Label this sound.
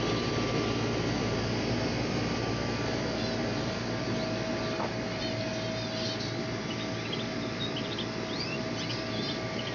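mechanical drone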